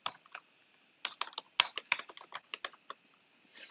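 Typing on a computer keyboard: a quick run of key clicks, a short pause, then a longer run of keystrokes.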